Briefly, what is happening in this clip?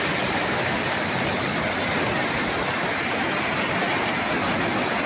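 Fast-flowing floodwater rushing and splashing through a street, a steady churning rush of water.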